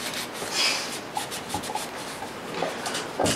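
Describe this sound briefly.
Microfiber cloth rubbing over a Springfield XDS pistol slide as it is wiped down, in faint scattered strokes.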